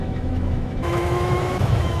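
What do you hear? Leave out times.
Cabin noise of a pickup truck on the move: a steady low drone of engine and tyres.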